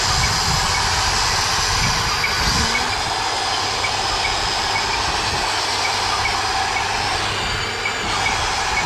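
Huina RC excavator driving forward on its tracks: its electric drive motors give a steady whir, with a faint regular clicking from the tracks.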